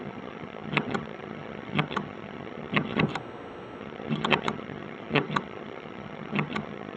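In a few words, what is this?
push button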